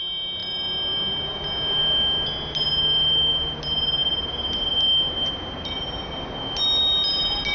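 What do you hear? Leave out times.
Tinkling chimes: many light, high, ringing strikes at irregular intervals over a steady high tone and a low rumble.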